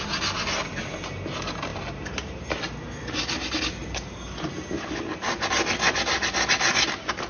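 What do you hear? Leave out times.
Abrasive paper scrubbed against the oil-pan mating surface of a Ford 4.6 V8 engine block, cleaning it for the new pan gasket. The scraping comes in four spells with short breaks.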